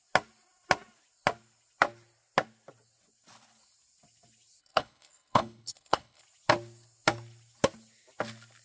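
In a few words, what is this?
wood chopping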